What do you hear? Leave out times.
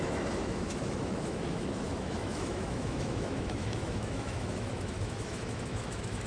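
Steady outdoor street noise from road traffic running alongside a pedestrian walkway, with a continuous low rumble and scattered small clicks and knocks.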